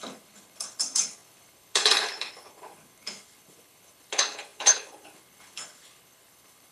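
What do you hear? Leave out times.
The white oak front jaw of a Moxon vise sliding along its two steel Acme-threaded screws.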